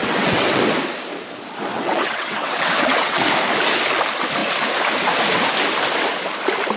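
Small waves washing in the shallows of a sandy beach: a steady rushing that swells and eases.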